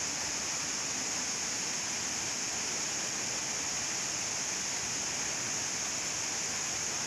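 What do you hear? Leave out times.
Waterfall pouring down a rock face and splashing below: a loud, steady rush of water with a strong hiss.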